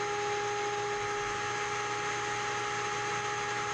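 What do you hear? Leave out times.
Seamer Down Now carpet seam tool's electric motor running steadily with a constant whine and a low hum.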